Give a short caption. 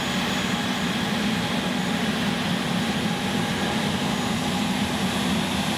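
Dassault Falcon 7X business jet's three rear-mounted turbofans running at taxi power: a steady jet whine over a low rumble.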